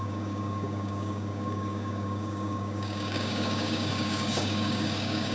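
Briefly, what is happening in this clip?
TAIG micro mill running with a steady motor hum and a thin, steady whine.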